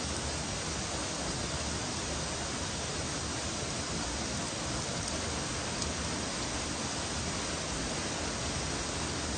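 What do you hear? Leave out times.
A narrow waterfall dropping off a shale cliff into a plunge pool, giving a steady, unbroken rush of falling and splashing water.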